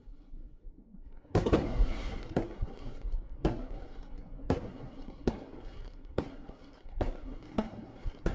Firework foreground
New year fireworks